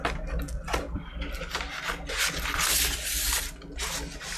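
Paper and cardboard rustling as a vinyl LP in a paper inner sleeve is slid out of its record jacket, with scattered light clicks and a longer scraping rustle about three seconds in.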